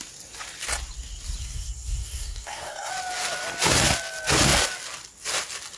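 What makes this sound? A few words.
plastic bag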